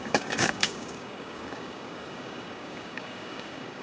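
Four or five quick knocks and clicks within the first second, typical of a camera being handled and set down, then a steady low hiss of background noise.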